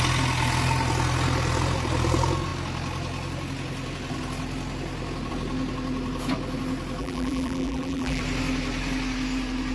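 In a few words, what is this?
backhoe loader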